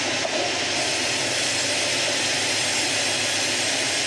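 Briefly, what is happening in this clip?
Band sawmill headrig running.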